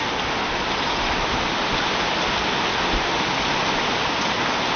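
Steady rain from a hurricane falling on a yard and driveway, an even hiss with no single drops standing out.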